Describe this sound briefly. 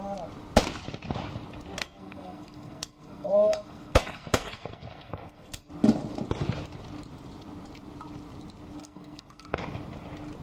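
Shotgun shots on a trap-shooting line.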